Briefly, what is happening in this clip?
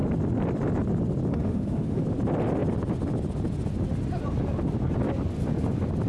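Steady low wind rumble buffeting the microphone, with indistinct voices in the background.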